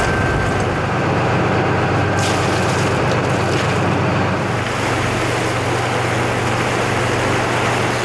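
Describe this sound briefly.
A boat's motor runs steadily under rushing water and wind noise.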